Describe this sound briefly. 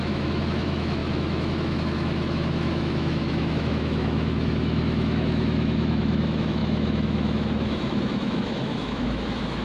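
Diesel engine of a JCB Liftall mobile crane running steadily while the crane moves with a suspended load.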